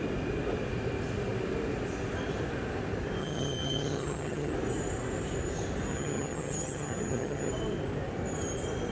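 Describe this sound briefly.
Singapore MRT train at the platform.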